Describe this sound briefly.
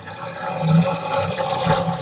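Wake water rushing and wind noise behind a boat trolling under twin outboard motors, with the outboards' low running note underneath.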